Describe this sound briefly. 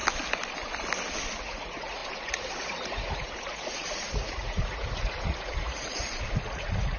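Shallow, fast river running steadily over stones.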